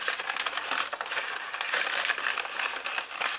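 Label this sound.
newspaper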